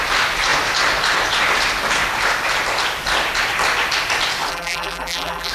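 Audience applauding, the claps thinning out and fading near the end.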